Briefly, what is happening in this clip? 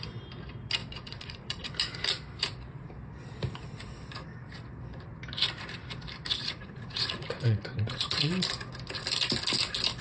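Metal parts of a burr coffee grinder being fitted together by hand.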